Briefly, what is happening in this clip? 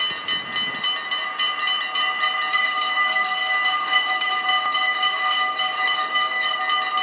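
Mechanical bells of a Dutch automatic half-barrier level crossing start ringing suddenly and keep up a rapid, even clangour of several bells together. They warn that a train is approaching and the barriers are about to lower.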